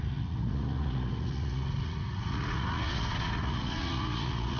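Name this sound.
car engine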